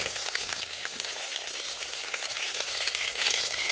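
Sliced onions frying in hot groundnut oil in a steel pot, a steady sizzle peppered with small irregular crackles.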